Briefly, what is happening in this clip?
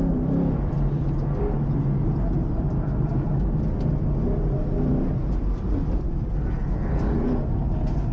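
A car's engine, heard from inside the cabin, being driven hard through an autocross course. The engine rises in pitch under acceleration several times and drops back between, over a constant low drone and road noise.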